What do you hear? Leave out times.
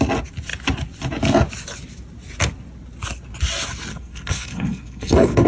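Paper sticker sheets being handled and sorted by hand.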